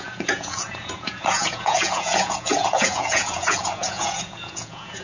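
A metal spoon scraping and clinking against a metal kadhai in irregular strokes while stirring thick ground masala paste that is frying in oil.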